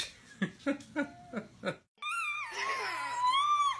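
A baby laughing in a quick run of about six short bursts. After a sudden break, a baby gives one long, high-pitched squeal that wavers up and down.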